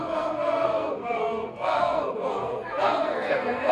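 A line of fraternity men chanting and shouting together in unison, in several loud shouted phrases, with the noise of a large crowd behind them.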